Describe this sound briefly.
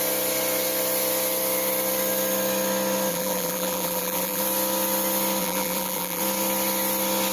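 Pressure washer running steadily as its foam cannon sprays car-wash foam, a motor hum under the hiss of the spray.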